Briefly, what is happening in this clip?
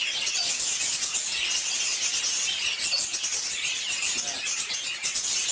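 Steady, dense high-pitched chirping of many small birds at once, a continuous chatter with no pauses.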